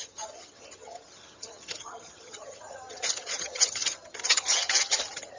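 Paper sachet of vanilla sugar being torn open and shaken out over the bowl: a few sharp crackles, then a burst of crinkling and rustling paper in the second half.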